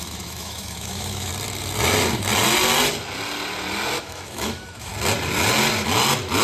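Monster truck engine revving hard in repeated bursts, its pitch climbing and falling again and again, loudest about one and a half to two and a half seconds in, as the truck spins and rears up onto its back wheels.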